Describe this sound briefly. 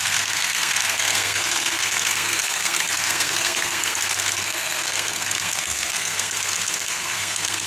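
Model electric trains running past on the track: a steady hiss of wheels and motors, with fast clicking as the wheels cross the rail joints.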